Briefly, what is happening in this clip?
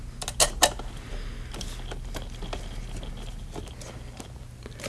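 Small clicks and rattles of a hex key and screws being worked into aluminium channel brackets.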